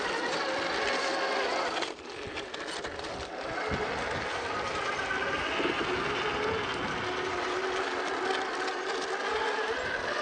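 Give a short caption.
Electric motor and gear drivetrain of a 1/10-scale Traxxas TRX-4 RC crawler whining as it climbs rock.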